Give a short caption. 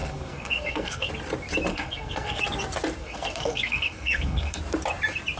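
A flock of young growing chickens peeping and clucking continuously as they feed, with sharp clicks of beaks pecking at a plastic feed dish.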